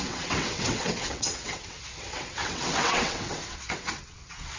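Backpack being lifted and pulled on over the shoulders: its fabric and straps rustle and shuffle, with a sharp click about one and a half seconds in.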